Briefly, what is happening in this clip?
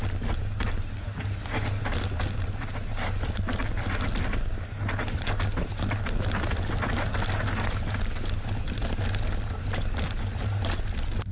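A Merida One-Sixty full-suspension mountain bike running fast down a rough enduro trail. Steady wind buffeting on the microphone.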